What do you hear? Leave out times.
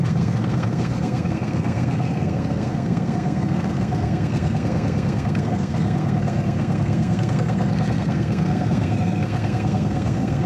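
Small boat outboard motor running steadily at low throttle, pushing an aluminium jon boat slowly along.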